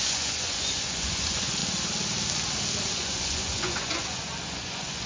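A large heap of boiled noodles and shredded vegetables frying on a big hot iron griddle: a steady sizzling hiss, with a low rumble underneath.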